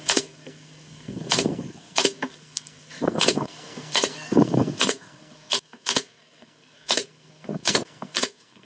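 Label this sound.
nail gun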